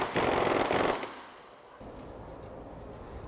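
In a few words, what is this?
impact wrench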